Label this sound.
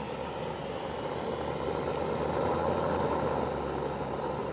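model steam locomotive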